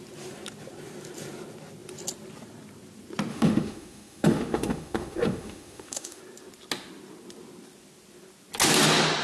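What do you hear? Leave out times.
Cordless finish nailer firing a nail into door casing.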